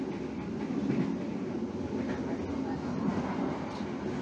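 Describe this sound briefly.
Passenger train running along the line, heard from inside a carriage: a steady rumble of wheels on rails with occasional sharp clacks as the wheels pass over rail joints.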